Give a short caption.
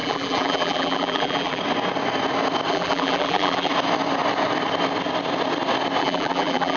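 Multi-engine modified pulling tractor running at full power as it drags the sled, a loud steady engine noise with a high whine above it.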